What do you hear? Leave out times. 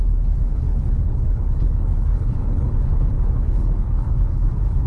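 Car pulling away from a stop and driving along a city street: steady low rumble of engine and tyre noise.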